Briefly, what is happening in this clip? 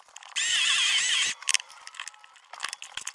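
Drill bit squealing as it bores into a small metal part on a bench drill press, in three spells of a wavering high-pitched squeal with near-silent gaps between them.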